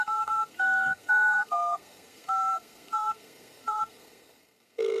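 Phone keypad dialing tones: nine short two-note beeps at an uneven pace as a number is keyed in. Near the end come two short buzzes close together: the ringing tone on the line as the call goes through.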